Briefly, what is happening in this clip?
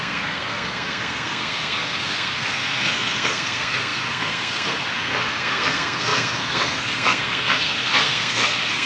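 Narrow-gauge steam locomotive working a train: a run of exhaust chuffs over a steady hiss of steam.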